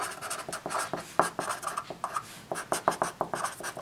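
Felt-tip marker writing on paper: a quick, uneven run of short scratchy strokes as letters are written out.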